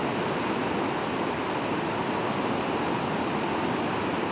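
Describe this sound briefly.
Breaking surf and fast-running floodwater at a river bar: an even, steady rush.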